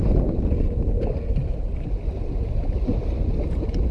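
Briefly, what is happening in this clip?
Steady rumble and wash of wind and sea water around a fishing boat's hull, with wind buffeting the microphone.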